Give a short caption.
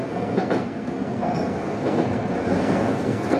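Kintetsu electric commuter train running along the line, heard from inside the front car: wheels clicking over rail joints above a steady running hum.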